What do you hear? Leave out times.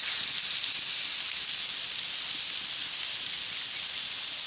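Squid sizzling and hissing on a hot flat stone over a wood fire, swelling louder in stretches as the pieces are turned with a stick.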